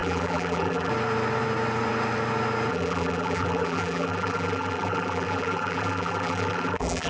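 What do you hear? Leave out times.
Steady hum made of several constant tones over a faint hiss, unchanging throughout.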